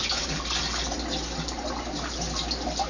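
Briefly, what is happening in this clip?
Kitchen faucet running a thin stream into a sink and splashing over hands peeling a hard-boiled egg, steady with small irregular splashes.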